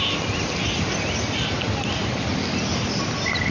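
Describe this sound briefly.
Outdoor ambience.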